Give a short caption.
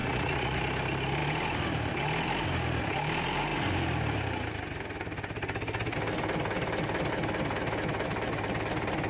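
UTB 651 M tractor's four-cylinder diesel engine idling steadily.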